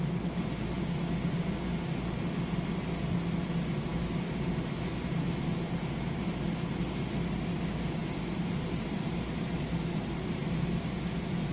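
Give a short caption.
Bombardier M7A electric multiple-unit train standing at a platform, its onboard ventilation and electrical equipment running with a steady low hum and rush of air, with faint steady whines above it.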